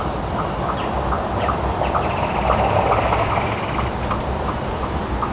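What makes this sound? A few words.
animal call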